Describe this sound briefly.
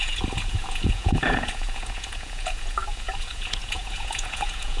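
Underwater sound picked up by an action camera in its waterproof housing: a steady low rumble of moving water with scattered sharp clicks and knocks.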